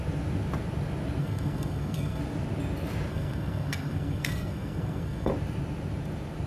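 Metal spoon and fork clinking and scraping against a ceramic plate in several short sharp clicks as rice is scooped, with one duller, louder knock near the end. A steady low room hum runs underneath.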